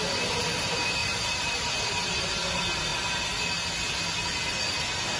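HBTS30 small concrete/mortar pump running: an even, steady machine noise with faint steady tones and no separate strokes.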